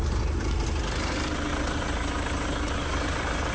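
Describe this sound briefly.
Car engine running and tyre noise, heard from inside the cabin while driving slowly over rough, rocky ground. A steady low rumble throughout.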